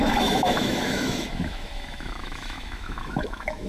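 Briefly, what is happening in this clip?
Underwater.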